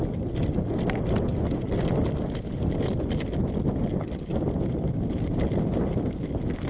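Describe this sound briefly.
Mountain bike descending a rocky, loose-stone trail: wind buffeting the GoPro microphone with a steady rumble, tyres crunching over gravel and the bike rattling, with many short clicks and knocks.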